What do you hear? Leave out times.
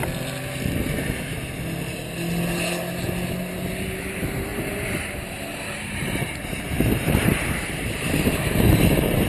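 Cars on a racing circuit lapping past.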